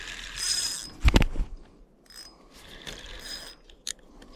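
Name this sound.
fishing reel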